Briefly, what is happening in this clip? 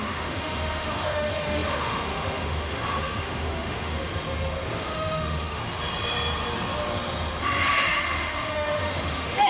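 A steady low rumble.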